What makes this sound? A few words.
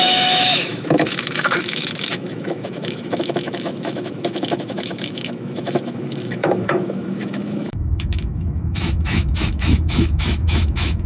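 heat gun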